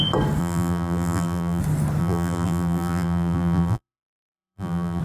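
China grass (agar-agar) and water boiling in a steel pot: faint bubbling over a steady low hum. A single metallic clink comes about a third of a second in. Near the end the sound drops out completely for under a second.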